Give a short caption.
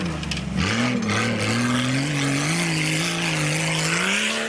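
Jeep Cherokee XJ race truck's engine revving hard and easing off again and again as it throws itself through a dirt slalom, with a hiss of tyres spinning and spraying dirt.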